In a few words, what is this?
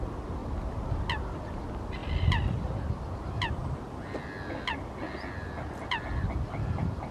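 goose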